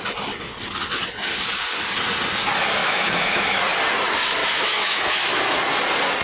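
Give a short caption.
Cutting torch hissing steadily as it burns through the rusted exhaust pipe.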